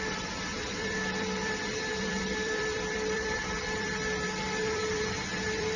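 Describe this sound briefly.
Corrugated cardboard production line machinery running: a steady mechanical drone with several steady whining tones over it.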